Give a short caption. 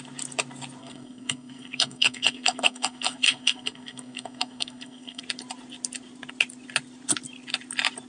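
Close-up eating sounds.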